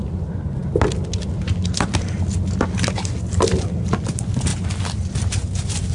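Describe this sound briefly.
A dog scrabbling about on dry ground while playing with a light-up ball.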